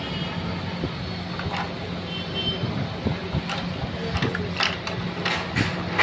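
A few sharp plastic clicks and taps from handling an inkjet printer's ink dampers, tubing and a syringe, coming more often towards the end, over a steady low background hum.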